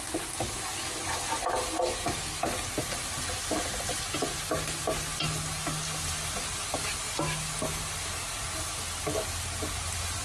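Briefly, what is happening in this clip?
Diced onions sizzling in oil in an aluminium pressure cooker, stirred with a wooden spoon that knocks and scrapes against the pot in bunches of short clicks over a steady frying hiss.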